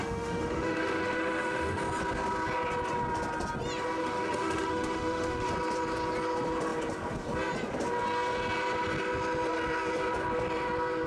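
Narrow gauge steam locomotive's chime whistle sounding three long blasts, several tones at once, with short breaks between them, a grade-crossing warning, over the steady rumble and clatter of the train on the rails.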